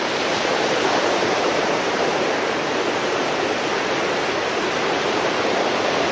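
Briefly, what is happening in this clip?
Ocean surf breaking and washing on a beach.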